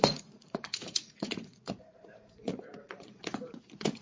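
Irregular metal clicks and knocks from a small gear puller being handled and fitted onto a wheelchair wheel, its hooks catching in the narrow rim openings; the sharpest click comes about a quarter second in.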